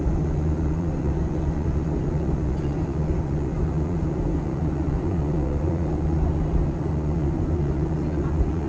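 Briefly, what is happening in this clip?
Steady drone inside a passenger airliner's cabin on descent to land: engine and airflow noise with a constant low hum underneath.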